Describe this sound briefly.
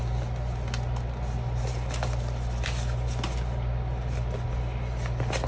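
Steady low electrical hum, with faint scattered clicks and taps from small objects being handled on a desk.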